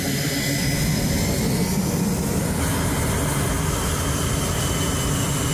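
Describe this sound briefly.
Jet engines of F/A-18 Super Hornet fighters running on an aircraft carrier flight deck: a loud, steady roar with a high whine on top.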